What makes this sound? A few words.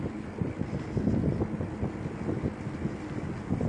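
wind noise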